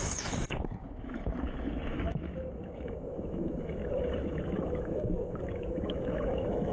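Water sound that turns abruptly muffled about half a second in, then dull bubbling and gurgling with small clicks, as heard with the microphone underwater in a canyon pool.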